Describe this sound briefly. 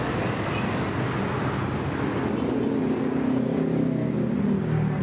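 Busy street traffic close by: engines of cars and motorcycles running steadily, with several vehicles passing one after another and their pitch sweeping as they go by.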